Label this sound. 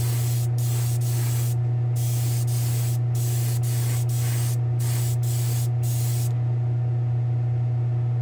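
spray gun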